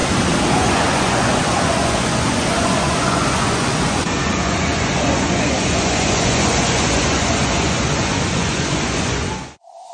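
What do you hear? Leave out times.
Steady wash of rushing, splashing water from an indoor waterpark's fountains and sprays, with a background babble of many voices.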